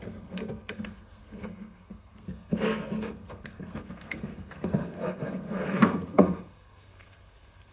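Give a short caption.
Piher Maxipress M sliding bar clamps being fitted and tightened on wooden blocks: the jaws scrape and click along the steel bars, and the clamps and blocks knock against the wooden bench.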